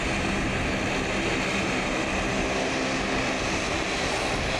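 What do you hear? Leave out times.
Bombardier Dash 8 Q400's twin Pratt & Whitney PW150A turboprop engines running at taxi power, a steady propeller drone with engine whine.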